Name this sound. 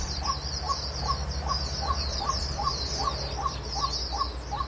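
bird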